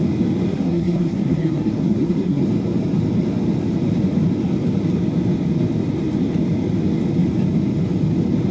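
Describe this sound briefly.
Steady jet airliner cabin noise from a Boeing 737-700: a constant low rumble of its CFM56-7B turbofan engines and the airflow, heard inside the cabin.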